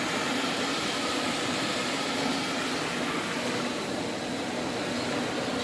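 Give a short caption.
Steady machine noise of a running PET monofilament extrusion line.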